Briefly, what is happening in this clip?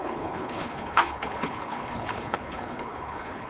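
Light clicks and knocks.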